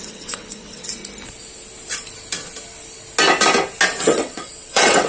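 Metal cooking pots and utensils clinking and knocking, ending in a sharp ringing clank of a metal pot about five seconds in.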